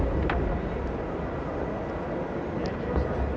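Low, steady arena ambience from a taekwondo match broadcast, with a few soft knocks.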